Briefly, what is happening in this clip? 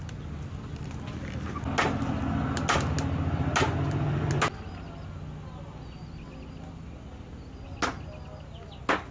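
Chickens clucking, with scattered sharp knocks of a utensil against the cooking pot.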